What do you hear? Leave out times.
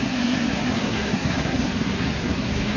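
Rubber hose production line machinery running: a steady mechanical hum with a constant low tone and no breaks.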